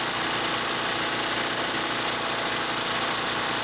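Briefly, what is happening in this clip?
Harbor Freight air compressor pump running steadily with a fast, even beat, pumping a tank up to about 80 psi.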